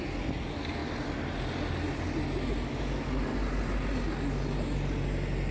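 City street traffic with a red double-decker bus's engine running close by: a steady low hum that grows a little louder about two and a half seconds in.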